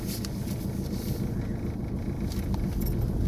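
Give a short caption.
A car being driven.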